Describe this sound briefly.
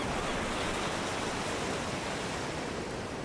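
Ocean surf.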